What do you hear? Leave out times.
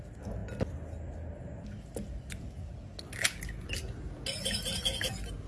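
Kitchen handling sounds of marinating chicken: scattered sharp clicks and taps of utensils against a bowl.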